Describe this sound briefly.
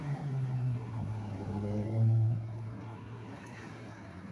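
A motor vehicle passing by.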